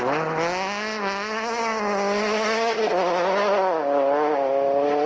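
Citroën C2 rally car's engine revving hard under acceleration, its pitch climbing and dropping several times through gear changes and lifts.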